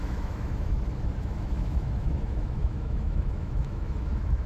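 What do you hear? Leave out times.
Moving car: a loud, steady rumble of road and wind noise.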